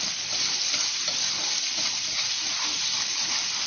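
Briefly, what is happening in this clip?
Diced pork and onion sizzling steadily as they fry in a nonstick frying pan, with light scattered clicks of chopsticks stirring through them.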